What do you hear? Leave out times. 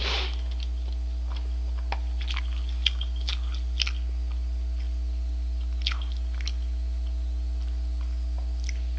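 A person chewing a mouthful of burger with the mouth closed.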